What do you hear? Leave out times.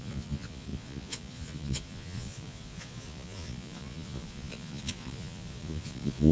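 A person chewing a mouthful of grilled meat close to the microphone, an irregular soft mouth sound with a few sharp clicks.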